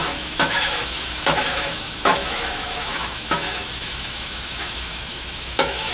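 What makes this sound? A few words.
griddle frying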